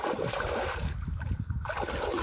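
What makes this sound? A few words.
fish splash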